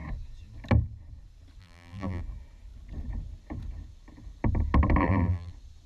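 Knocks and splashes as a hooked bass is swung out of the water into a plastic kayak: a sharp knock about half a second in, a few softer bumps, and a louder splashing, rattling burst about four and a half seconds in.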